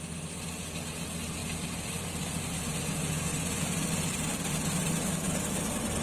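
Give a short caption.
Deutz-Fahr combine harvester running as it cuts wheat, its engine and machinery hum steady and growing louder as it comes close.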